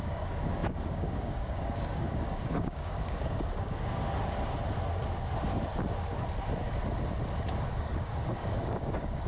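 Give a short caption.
Wind noise rushing over the microphone of a camera on a road bike riding at race speed, about 35 to 40 km/h, with tyre and road noise and scattered small ticks underneath.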